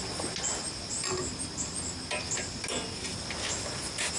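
Sharp metallic clicks and taps of drum-brake hardware, steel springs and the self-adjuster cable being hooked onto the shoes, over a steady high insect chirping.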